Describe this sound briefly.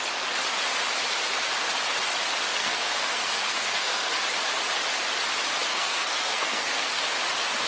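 Steady rush of flowing creek water, an even hiss that does not change.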